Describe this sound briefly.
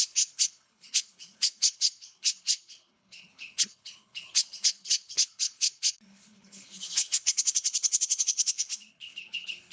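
Caged kapas tembak bulbul singing hard.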